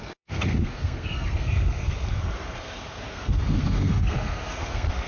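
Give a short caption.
Outdoor ambience: birds calling with short chirps over a low rumble on the microphone.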